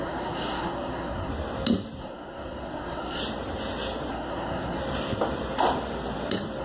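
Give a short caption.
Kitchenware knocking a few times: five sharp clicks and knocks.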